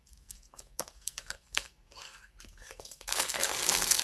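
Plastic zip-lock bags and packaging crinkling as they are handled: scattered light crackles at first, then a louder, continuous rustle in the last second or so.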